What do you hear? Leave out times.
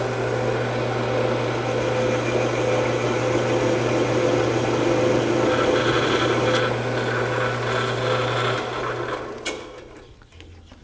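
Small metal lathe switched on suddenly, its motor running with a steady hum while a threading tool cuts a shallow groove into the spinning motor shaft.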